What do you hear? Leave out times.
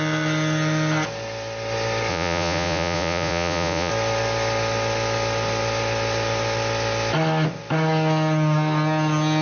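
Handheld power tool cutting the steel wing-mount bracket at its marked trim lines. It runs in three stretches with two short pauses, each starting with a quick rising whine before settling into a steady buzzing drone.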